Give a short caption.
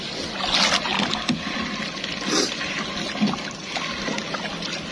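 Wet gill net being hauled in over the side of a wooden boat, water splashing and dripping off it, with scattered light knocks against the hull.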